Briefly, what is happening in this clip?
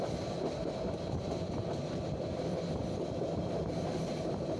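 Passenger train running at speed, heard from on board: a steady rumble of wheels on rails.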